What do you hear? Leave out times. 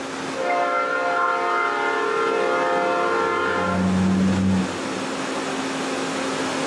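Train horn sounding in two long, steady blasts.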